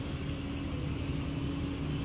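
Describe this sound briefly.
Steady low drone of an idling diesel engine, with one constant low tone over a rumbling hum.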